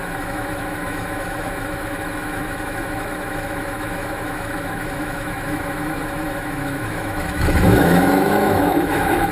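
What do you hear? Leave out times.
Jeep autocross car's engine idling steadily, heard from on the car.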